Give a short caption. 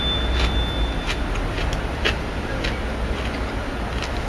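Chewing a crunchy honeycomb chocolate bar.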